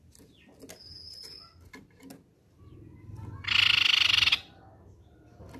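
Crescent-chested babbler (tepus pipi perak) giving one loud, rapid rattling trill of about a second, near the middle. Before it come a thin high whistled note and a few soft clicks.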